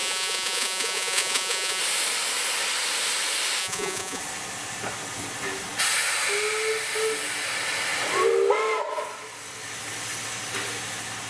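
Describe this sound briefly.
Steam locomotive venting steam in a steady, loud hiss with no exhaust beat.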